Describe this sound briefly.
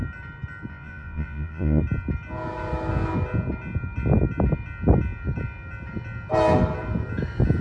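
A railroad crossing warning bell rings steadily while an Amtrak Pacific Surfliner train approaches with a growing rumble.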